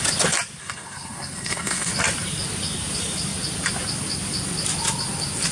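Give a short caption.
Steady chorus of forest insects, a pulsing buzz with a high steady whine.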